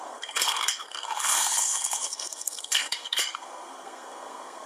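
Foley clinks and scrapes of a metal hand lime squeezer and kitchen utensils, in a few short clusters over a steady hiss.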